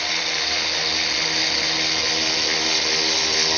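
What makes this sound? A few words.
power tool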